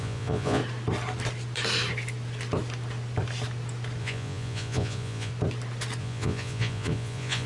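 Hands handling paper on a worktable: scattered light clicks and taps about once or twice a second, with a brief paper rustle about one and a half seconds in. A steady low electrical hum runs underneath.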